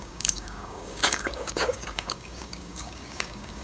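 A person biting into and chewing a fresh strawberry close to the microphone: a scattering of short, wet mouth clicks and crunches.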